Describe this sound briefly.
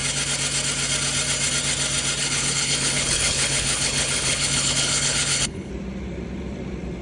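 A rotary tool's small abrasive disc runs against the metal of a pocket knife with a steady hum and hiss.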